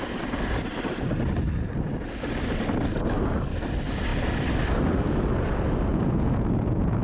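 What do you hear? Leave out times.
Wind buffeting an action camera's microphone during a snowkite run.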